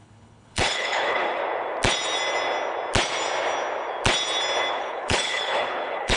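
Six shots from a Rock Island Armory AL3.1 snub-nose .357 Magnum revolver, about one a second, the first about half a second in. Steel plate targets ring on after each shot, a sustained metallic clang with several steady tones.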